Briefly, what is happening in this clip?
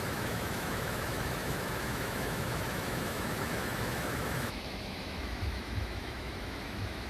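Steady rush of a mountain stream flowing over rocks, an even hiss with no break.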